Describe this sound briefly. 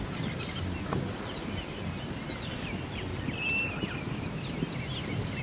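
Bush ambience at a waterhole: small birds chirping over a steady high insect drone.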